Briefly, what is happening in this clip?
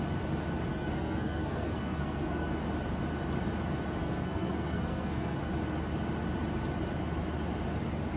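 Boeing 737-800's CFM56 jet engines running steadily, heard from inside the passenger cabin as a constant low rumble with a faint high whine on top.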